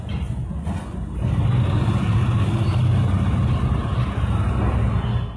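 Low rumble of a motor vehicle, swelling about a second in and fading near the end, as of a vehicle passing by.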